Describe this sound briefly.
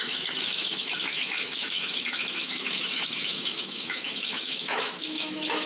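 Vadagam seasoning frying in about a quarter cup of hot oil in an aluminium pot: a steady sizzle with small crackles.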